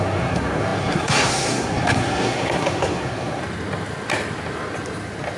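A few small metal clicks and taps from a screwdriver driving screws into a graphics card's metal bracket. The sharpest click, with a brief ring, comes about a second in, and another follows a few seconds later, with fainter ticks between.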